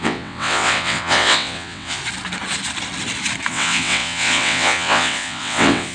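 Plastic and paper packaging crinkling and rustling as a small item is unwrapped from a little cardboard box, with scattered crackles and light knocks.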